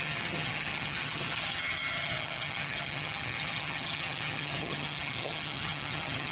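Tractor diesel engine running steadily close by, a constant low hum. A short high-pitched tone sounds a little over one and a half seconds in.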